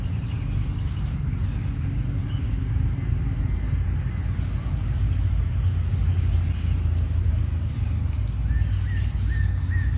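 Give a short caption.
Outdoor ambience of a steady low rumble.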